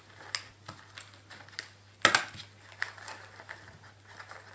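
Paper crinkling and small clicks as a wire string of fairy lights is pushed into the mouth of a paper fish, with one louder crinkle a little over two seconds in.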